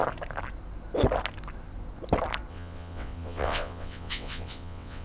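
Drinking from a carton drink through a straw: four sips and swallows about a second apart, then a few small clicks near the end.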